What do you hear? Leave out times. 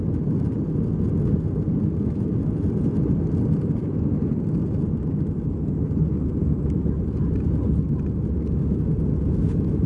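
Airbus A320-214 cabin noise during the climb just after takeoff: its CFM56-5B turbofan engines at climb thrust and the rushing air give a steady, low noise, heard from inside the cabin.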